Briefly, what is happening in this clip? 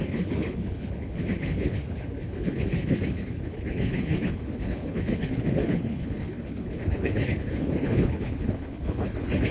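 Freight train cars rolling past at speed: hoppers and autoracks. A steady rumble of steel wheels on rail.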